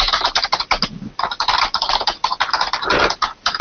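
Typing on a computer keyboard: a quick, irregular run of key clicks, with a brief pause about a second in.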